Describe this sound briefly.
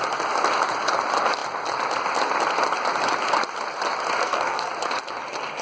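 A crowd applauding steadily: many people clapping at once in a sustained round of applause.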